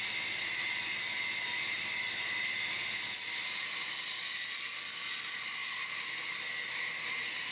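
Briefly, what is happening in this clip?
Electric grinder running steadily with a high whine while a steel knife blade forged from a Heller file is ground against it.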